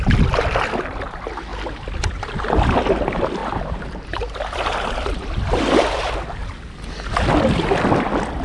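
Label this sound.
kayak paddle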